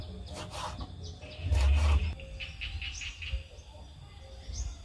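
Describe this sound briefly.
Kitchen knife chopping chillies on a wooden cutting board, a run of sharp chops.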